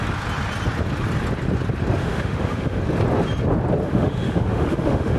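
Engine of a vintage International crawler tractor running steadily as it pulls a trailed plough through stubble.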